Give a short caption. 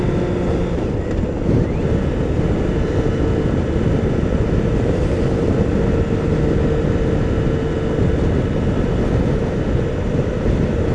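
BMW K1600's inline-six engine running steadily on the move, under wind noise.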